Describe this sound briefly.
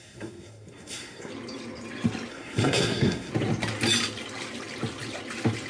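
A tap running as a metal frying pan is rinsed out at the sink.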